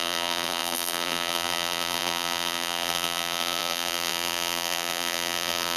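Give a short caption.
Roomba robot vacuum running on carpet: a steady motor whine whose tones shift now and then.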